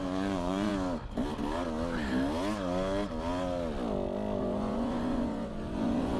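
KTM dirt bike engine revving up and down as the rider works the throttle climbing a rocky, snowy trail, with a brief drop off the throttle about a second in.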